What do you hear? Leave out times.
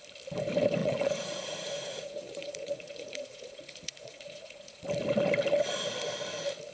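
Scuba diver's regulator breathing underwater.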